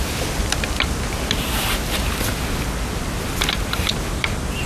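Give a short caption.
A scattering of short, sharp clicks and ticks, about ten of them at irregular intervals, some in quick pairs.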